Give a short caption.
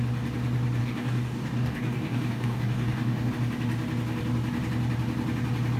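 Mabe top-load washing machine running, a steady motor hum with a few low tones.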